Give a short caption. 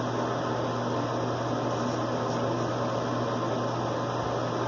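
Steady hum and hiss of room noise, with faint scratchy strokes of a vintage Frederick Reynolds straight razor scraping lathered stubble through the first part.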